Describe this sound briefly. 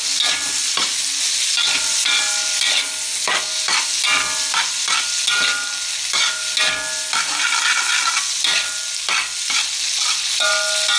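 Food sizzling in hot oil in a steel wok.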